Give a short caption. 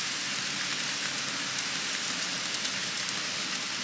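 Steady, dense rain-like hiss with no breaks, strongest in the upper range.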